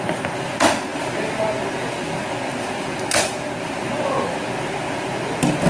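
Kitchen knife cutting through cooked pork and striking a wooden cutting board: a sharp knock about half a second in, another midway, and two quicker ones near the end, over a steady background hum.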